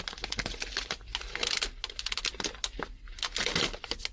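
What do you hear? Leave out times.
Crinkly plastic snack pouch being handled and the seal between its nut and dried-fruit compartments torn open, in irregular bursts of crackling and rustling.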